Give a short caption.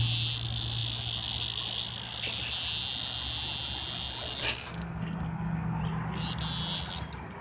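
Cicada giving a loud, high buzz in long bursts that cut off and restart abruptly, the protest buzz of a cicada caught and played with by a puppy.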